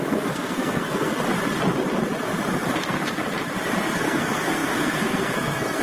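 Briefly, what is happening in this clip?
Steady engine and road noise of a moving vehicle, heard from on board, with wind buffeting the microphone.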